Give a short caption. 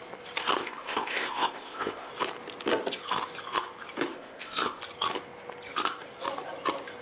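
Close-miked crunching and chewing of hard crushed ice: dense, irregular crackling bites throughout, with a metal spoon scooping the ice. A faint steady hum lies underneath.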